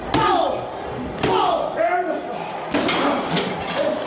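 A backstage wrestling brawl: men shouting and yelling, with four sharp slams of bodies striking walls, floor or equipment cases.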